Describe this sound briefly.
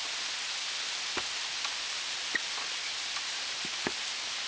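Steady rain falling through the tree canopy, an even hiss, with single heavy drops landing close by as sharp irregular taps.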